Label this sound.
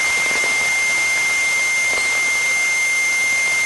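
radio receiver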